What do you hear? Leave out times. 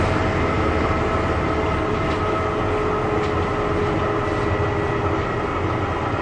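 Renault RVI PR 100.2 city bus heard from inside while driving: the diesel engine and driveline running with a steady low drone and a whine that drifts slowly in pitch with speed, over rattling of the body and fittings. Several short hisses break in.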